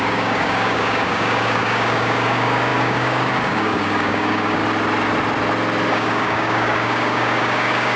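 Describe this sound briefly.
Car engines running at road speed as two cars drive side by side, under steady road and wind noise.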